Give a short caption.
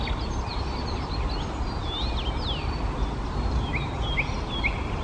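Songbirds singing and chirping, many short high notes and a few rapid trills, over a steady rush of wind.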